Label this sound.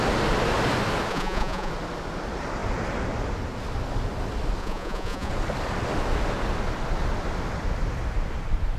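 sea waves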